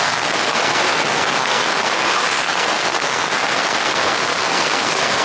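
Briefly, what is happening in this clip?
Heavy rain falling steadily on a pop-up canopy and the wet grass around it.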